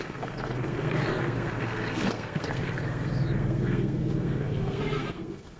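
African elephants giving low, drawn-out rumbles that fade out near the end, with a few faint bird chirps above.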